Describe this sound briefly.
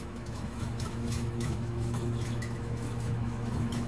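Metal food bowl clinking and rattling against a wire cage as an animal eats from it and paws at it: many small clinks over a steady low hum.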